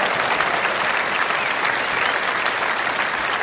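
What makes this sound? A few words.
audience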